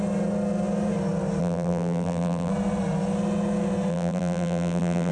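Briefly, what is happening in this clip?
Brushless motors and three-blade 5-inch props of an ImpulseRC Reverb FPV quadcopter, heard from onboard.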